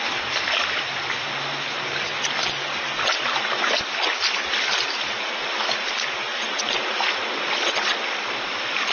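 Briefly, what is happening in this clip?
Irregular small sharp splashes and slurps at a koi pond's surface, from a dog's muzzle dipping into the water among crowding koi, over a steady wash of running pond water.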